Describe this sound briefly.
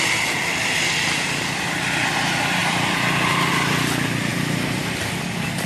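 Traffic passing on a wet road.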